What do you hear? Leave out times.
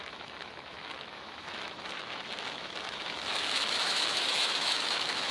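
Wind buffeting the microphone of an action camera on a moving motorcycle: a steady rushing noise with no clear engine note.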